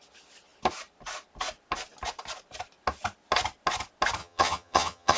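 A cloth rubbed back and forth over an inked rubber stamp on a clear acrylic stamping platform to clean off the ink: short scrubbing strokes, about three a second. A single sharp click near the end.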